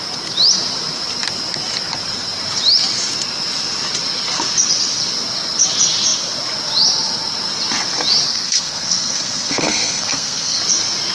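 Steady high-pitched insect drone with short upward chirps every couple of seconds and a few faint clicks; the sound drops out for a moment near the end.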